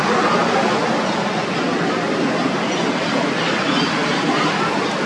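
Steady outdoor background hiss, like wind or rushing water, with a few faint high chirps.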